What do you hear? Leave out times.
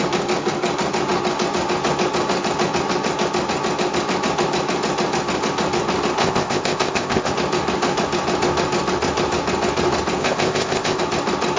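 CNY E900 portable computerized embroidery machine stitching: a fast, even needle rhythm over a steady motor hum.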